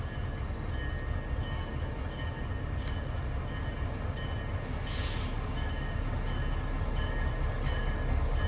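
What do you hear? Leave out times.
Diesel locomotive's engine running with a low rumble that grows louder as it moves slowly closer.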